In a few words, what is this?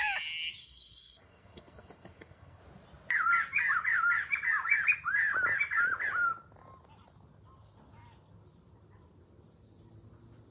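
rooster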